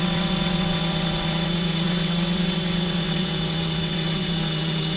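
A small quadcopter's electric motors and propellers, heard through its onboard GoPro, humming at a steady pitch while it flies low.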